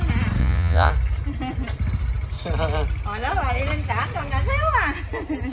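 A motor scooter's engine idling steadily, with people's voices talking over it.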